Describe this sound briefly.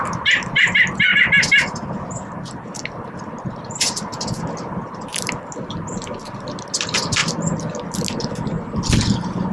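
Birds pecking at scattered seed close by: many small, irregular clicks and ticks.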